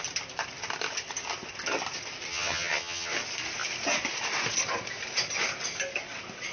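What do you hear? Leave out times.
Several small dogs moving and jostling about at a wire crate: scattered clicks, scuffs and rustling of paws and bodies.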